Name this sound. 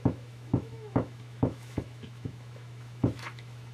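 glue stick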